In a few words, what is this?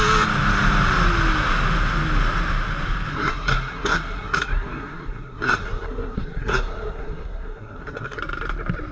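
ATV engine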